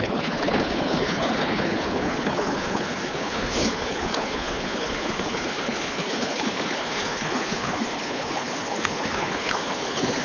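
Small mountain stream running over rocks, a steady rushing of water.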